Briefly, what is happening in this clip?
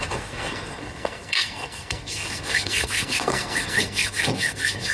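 Food being worked by hand on a wooden chopping board: a knock.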